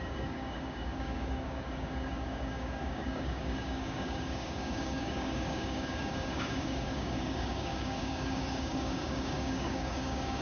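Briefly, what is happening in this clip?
Norfolk Southern diesel locomotives running steadily as they pass, hauling a train of autorack cars.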